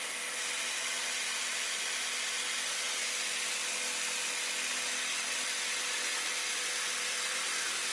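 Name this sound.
jigsaw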